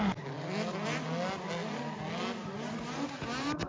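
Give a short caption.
Car engine revving hard, its pitch rising and falling over and over, over tyre squeal: a car spinning its tyres while drifting.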